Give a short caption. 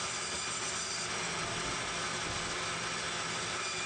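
Meat band saw running steadily and cutting through bone-in lamb rib racks.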